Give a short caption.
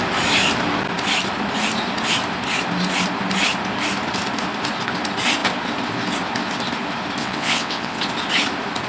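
Vegetable peeler scraping the skin off a daikon radish.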